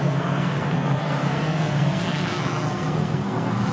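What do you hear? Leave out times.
Engines of a pack of banger racing cars running together in a steady drone, with engine notes rising and falling as the cars rev.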